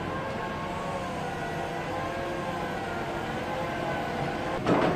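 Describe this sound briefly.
Bauer BG 28 H rotary piling rig running steadily, its diesel engine carrying a slowly wavering whine.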